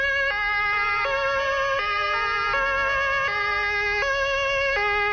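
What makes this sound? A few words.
siren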